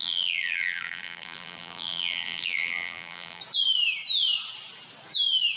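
A bird singing: four phrases of quick, high whistled notes, each note sliding down in pitch, about a second and a half to two seconds apart.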